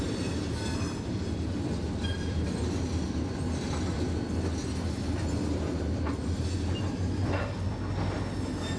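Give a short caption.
Freight train of rock hopper cars moving behind a Wheeling and Lake Erie diesel locomotive: a steady low engine drone with high wheel squeals that rise and fall, and a few clanks from the cars.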